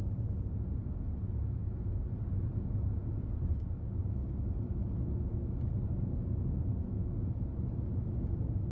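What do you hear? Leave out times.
Steady low rumble of a car driving along a highway: engine and tyre road noise, unbroken, with a few faint ticks.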